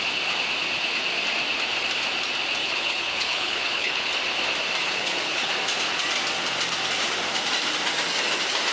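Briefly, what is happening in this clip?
R160A subway train on an elevated steel structure, approaching and pulling into the station.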